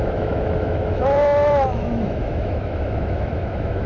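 Steady wind and engine rumble of a motor scooter on the road. About one and a half seconds in, a horn sounds once for about half a second, a steady two-note tone that sags slightly as it stops.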